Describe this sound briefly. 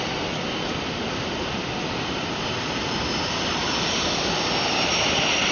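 Airbus A320-214's CFM56 turbofan engines running at taxi power as the airliner taxis.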